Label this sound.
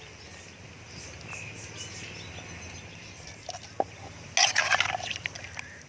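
mortar and pestle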